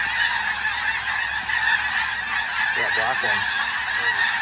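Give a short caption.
A huge flock of snow geese calling as it circles overhead, a continuous din of countless overlapping honks.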